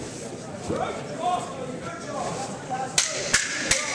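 Indistinct voices of a crowd in a large hall, then three sharp smacks near the end, about a third of a second apart, the loudest sounds here.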